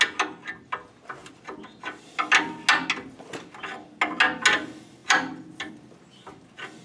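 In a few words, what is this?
ratchet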